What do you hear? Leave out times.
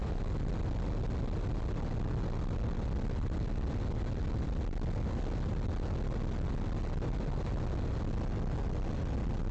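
Inside the cabin of a BMW 530i E39 touring at high speed, its straight-six engine pulling at close to 5,000 rpm under a steady loud roar of wind and tyres. The smartphone recording is overloaded and distorted.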